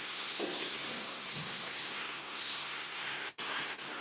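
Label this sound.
compressed air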